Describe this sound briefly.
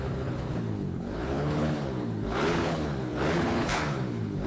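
Supermoto motorcycle engine running at idle.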